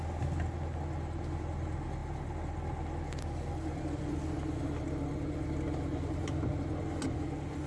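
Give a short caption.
VAZ-2107 Lada's 1.5-litre carbureted four-cylinder engine idling steadily while warming up after a cold start.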